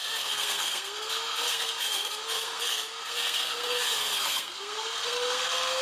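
Electric angle grinder grinding steel. Its motor whine sags in pitch several times as it is pressed into the metal and climbs back when eased off. It cuts off abruptly near the end.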